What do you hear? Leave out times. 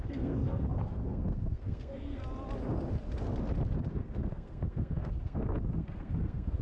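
Mountain bike descending a dirt trail at speed: wind buffeting the camera microphone over the rumble and rattle of tyres and suspension on the rough ground.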